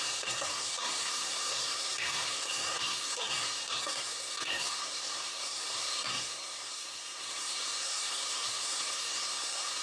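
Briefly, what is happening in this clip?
A metal spoon scraping and knocking against a stainless steel pot as diced carrot and zucchini are stirred, over a steady sizzle of the vegetables cooking in oil.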